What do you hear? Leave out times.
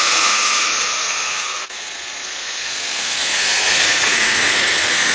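Tokaido Shinkansen bullet trains passing at speed, a loud rushing hiss.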